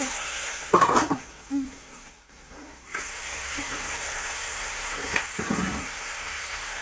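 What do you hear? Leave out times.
Snails in their shells frying in a metal wok over a wood fire: a steady sizzle, with the shells clattering as they are stirred.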